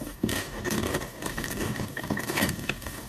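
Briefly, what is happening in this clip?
Corrugated cardboard box being opened and its flaps and inner folds handled.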